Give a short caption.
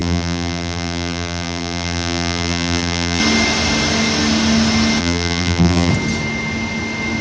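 Landing gear of an Antonov An-124-100 being cycled on jacks.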